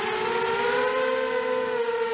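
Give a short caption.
Brushless motors and 5x3 props of a ZMR250 FPV racing quadcopter whining in flight, heard from the onboard camera.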